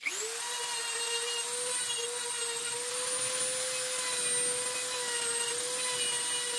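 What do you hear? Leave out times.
Small high-speed rotary tool with a burr bit carving a beechwood knife handle.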